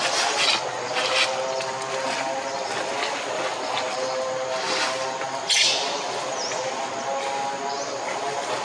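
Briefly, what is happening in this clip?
Dry leaf litter crackling and rustling as long-tailed macaques move and pick at things in it, with short high chirps now and then.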